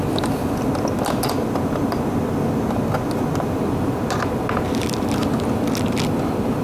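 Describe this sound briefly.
A small Phillips #0 screwdriver turning captive screws in the bottom panel of a Lenovo ThinkPad E14 laptop: scattered faint clicks and scrapes of the bit and screws against the plastic, over a steady background hiss.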